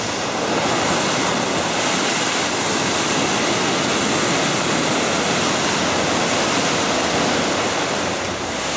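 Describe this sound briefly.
Rough sea.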